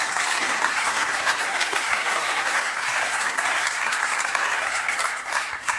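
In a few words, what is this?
applause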